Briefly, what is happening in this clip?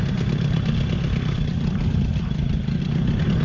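Outboard motor of a small tiller-steered boat running steadily under way.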